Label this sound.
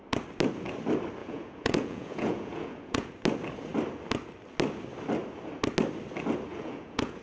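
fireworks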